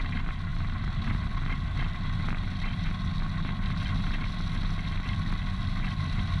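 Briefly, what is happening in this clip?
ATV engine running at a steady cruising speed, heard close up from the handlebars, over a steady rush of wind and tyre noise.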